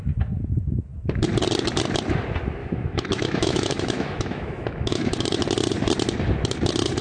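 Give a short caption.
Daytime aerial fireworks: a rapid, dense barrage of bangs and crackling reports.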